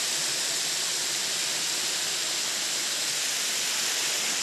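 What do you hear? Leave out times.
Waterfall pouring over rock into a pool.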